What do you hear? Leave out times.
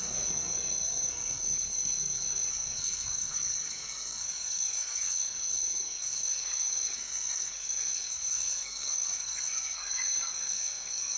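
Shrill insect chorus, a steady high-pitched ringing.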